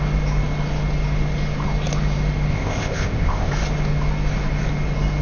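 Steady electrical hum and hiss with a thin, constant high tone, the background noise of the recording setup. A few faint clicks come about one and a half, two and a half and three and a half seconds in.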